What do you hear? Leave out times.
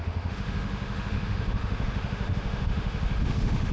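Engine of a wooden boat running steadily while the boat is under way, its sound shifting abruptly in level a few times.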